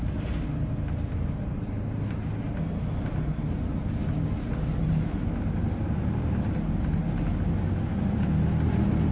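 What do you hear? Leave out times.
Volvo B7RLE bus's seven-litre six-cylinder diesel running under way, heard from inside the passenger cabin as a steady low drone with road noise.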